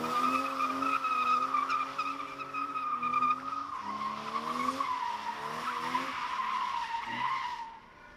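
BMW E36's M52 straight-six drifting: the tyres squeal steadily while the engine revs rise and fall underneath. The squeal slowly drops in pitch and cuts off about seven seconds in, then the engine rumbles louder near the end as the car comes back around.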